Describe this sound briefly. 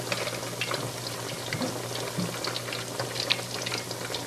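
Fish cakes deep-frying in hot oil: a steady bubbling sizzle dotted with many small pops.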